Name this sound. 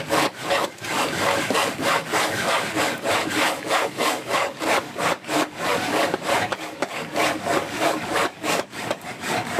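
wood carving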